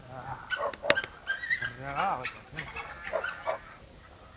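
Dog whimpering and yipping in a string of short, high cries, with a man's voice briefly among them about two seconds in.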